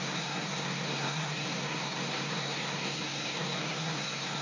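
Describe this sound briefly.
Electric drill mounted in a drill stand running at a steady speed with a constant hum while it bores 3 mm LED holes in a plastic-coated panel.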